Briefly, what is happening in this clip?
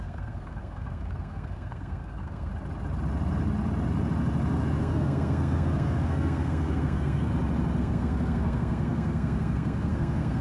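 Heavy diesel earthmoving machinery, a bulldozer and dump truck, running steadily.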